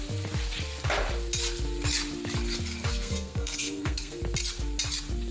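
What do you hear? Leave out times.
Chicken sizzling in a hot metal wok while a metal spatula stirs and scrapes it around in repeated strokes.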